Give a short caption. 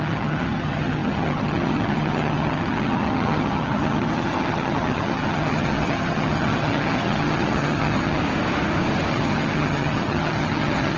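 Airbus A320 jet engines running at taxi power as the airliner rolls past: a loud, steady engine noise that holds its level throughout.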